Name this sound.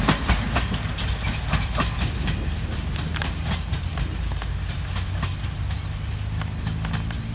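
freight train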